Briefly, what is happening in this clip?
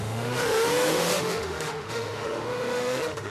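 Car engines: a Subaru Impreza WRX's turbocharged flat-four is revved hard as the car pulls away.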